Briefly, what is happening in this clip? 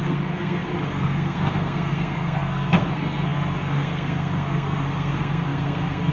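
JCB 3DX backhoe loader's diesel engine running steadily under load as its backhoe arm digs and dumps earth into a tipper truck.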